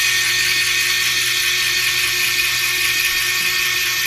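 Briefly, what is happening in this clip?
Small electric motors of a Lego Technic model whirring steadily as they wind string pulley-block hoists, growing somewhat louder.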